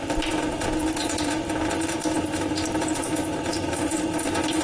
Sound effects > Objects / House appliances
Water dripping into the sink recorded with contact microphone
contact, dripping, leaf-audio, low-frequency, microphone, sink, water